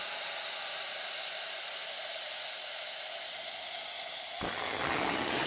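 Steady loud hiss of a stage smoke effect jetting a column of white smoke. A little under four and a half seconds in it turns fuller and slightly louder.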